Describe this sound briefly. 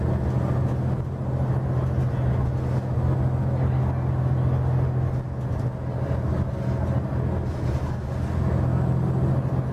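Heard from inside a Nova LFS city bus: its Cummins ISL straight-six diesel and ZF six-speed automatic running under way, a deep low drone.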